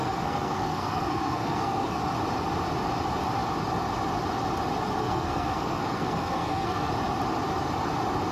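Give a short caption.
Steady cabin noise inside a Boeing 747-400ER taxiing after landing: the engines run at low taxi power, giving a constant whine over a low rumble.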